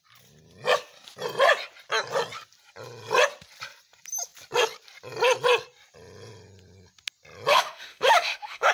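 Indian Spitz dog barking repeatedly, about ten short barks in uneven groups with short pauses between them.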